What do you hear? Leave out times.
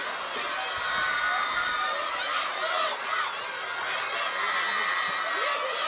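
A crowd of schoolchildren shouting and cheering, many high-pitched voices overlapping in a steady din.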